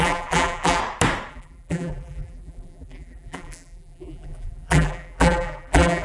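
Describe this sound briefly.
Hammer striking the butt of a screwdriver handle held upright on a table, driving the screwdriver into a part.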